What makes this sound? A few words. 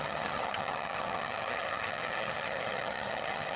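freight train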